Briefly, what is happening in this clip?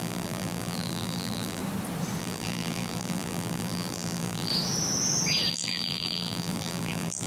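Birds chirping.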